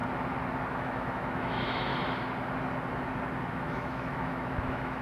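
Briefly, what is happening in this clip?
Steady background hum.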